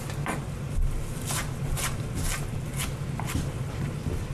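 Chef's knife chopping flat-leaf parsley on a wooden chopping board: steady strokes about two a second, with a heavier knock about a second in.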